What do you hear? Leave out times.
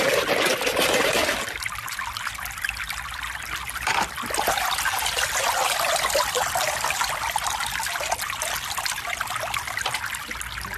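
Water sloshing and trickling as a hand moves small toy cars about in a tub of water.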